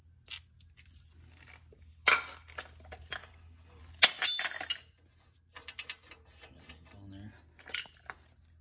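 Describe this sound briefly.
A small hammer strikes a lug nut threaded onto a front wheel stud of a 2000 Mustang GT, driving the stud out of the hub.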